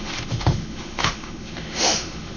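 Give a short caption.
Hands laying thin-sliced ham onto toast on a foil-lined baking sheet.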